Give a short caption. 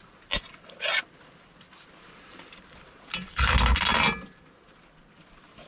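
Metal slotted spoon scraping and clinking against the Dutch oven as food is scooped out into a bowl, in several short bursts.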